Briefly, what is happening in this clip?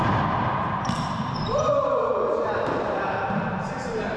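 Racquetball play in an enclosed court: repeated sharp, echoing hits of the ball off racquets and walls, with short high squeaks of sneakers on the hardwood floor between them.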